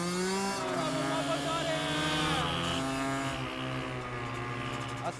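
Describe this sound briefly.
Kawasaki KX100 two-stroke dirt bike engine running under throttle, its pitch gliding up and down and stepping several times as the revs change.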